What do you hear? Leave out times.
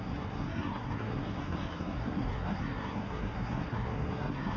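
Steady wind noise buffeting the microphone over a constant low engine rumble.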